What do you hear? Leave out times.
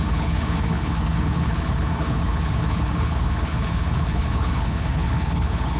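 Putzmeister Sika PM 500-PC shotcrete machine's engine running at a steady speed, powering the hydraulics that move its spraying boom.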